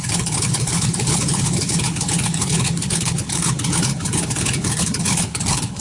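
Freshly built Chevrolet 5.3-litre V8 with a 220/224 Comp cam, idling steadily on its first start-up, still untuned.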